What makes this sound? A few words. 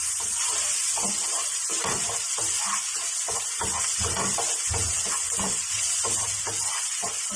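frying pan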